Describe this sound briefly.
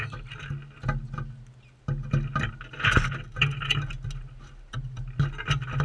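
Galahs feeding up close: a dense, irregular run of clicks, taps and scrapes as their beaks work seed and knock on the ledge.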